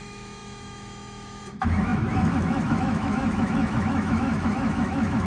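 An electric fuel pump whines steadily, then about two seconds in the starter motor cuts in and cranks the turbocharged engine over in an even pulsing rhythm without it firing, fed from a jump box that is nearly dead.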